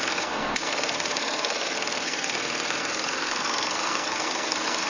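Impact wrench hammering on the pitman arm nut of a power steering gearbox to break it loose. It stops briefly about half a second in, then runs on.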